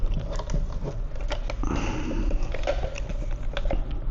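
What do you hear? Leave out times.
Irregular light clicks, taps and rustles of hard plastic being handled: a plastic fuel pump top-hat and basket assembly being turned over while its wiring is routed into plastic clips.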